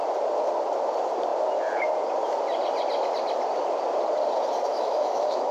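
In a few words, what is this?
ambient noise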